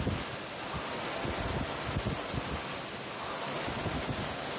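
Concept2 indoor rowing machine's air-resistance flywheel whooshing, surging and fading with each stroke about every two and a half seconds at a steady 24–25 strokes a minute, with light knocks throughout.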